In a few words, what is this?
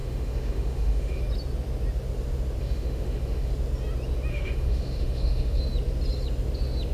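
bird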